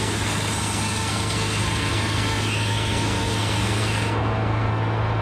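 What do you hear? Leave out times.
Frick sawmill's large circular blade ripping oak cants into fence boards, driven by a supercharged GM 4-71 two-stroke diesel running steadily under load. There are two long cuts.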